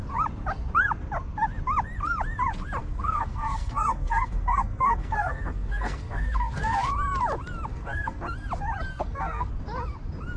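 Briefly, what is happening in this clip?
Several newborn puppies whimpering and whining at once: a continuous chorus of short, high, rising-and-falling cries that overlap one another.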